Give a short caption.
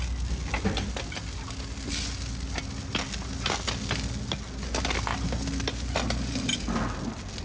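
Hotteok frying in oil on a flat steel griddle, a steady sizzle.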